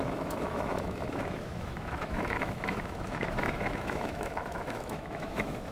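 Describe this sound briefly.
Longboard wheels rolling over asphalt: a steady rumble with scattered sharp knocks.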